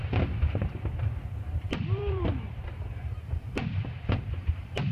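Aerial fireworks shells bursting overhead: about five sharp bangs, irregularly spaced, over a steady low rumble.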